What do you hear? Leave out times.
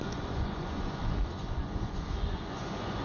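Steady low rumble with a faint hum from an Alstom Citadis light-rail tram running down the street, mixed with street noise.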